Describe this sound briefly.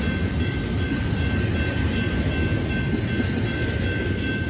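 BNSF double-stack intermodal freight train's well cars rolling past: a steady rumble of steel wheels on the rails, with faint steady high tones over it.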